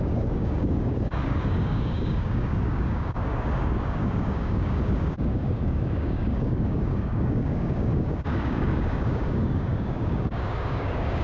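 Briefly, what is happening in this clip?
Wind rushing over the microphone and the low rumble of a car driving at speed on an open road, with traffic noise.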